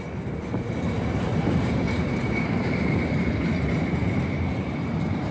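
Tram running along the street: a steady rumble of wheels on rails with a thin high whine held through most of it.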